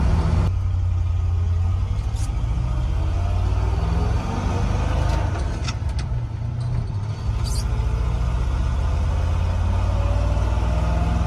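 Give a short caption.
A 1976 GMC K10 pickup's 350 small-block V8 and road noise, heard from inside the cab while driving.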